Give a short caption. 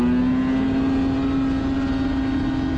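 Yamaha SXR 700 snowmobile's three-cylinder two-stroke engine pulling under throttle.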